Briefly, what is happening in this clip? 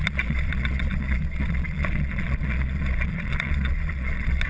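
Wind buffeting and trail rumble on a camera mounted on a mountain bike riding fast down a dirt singletrack.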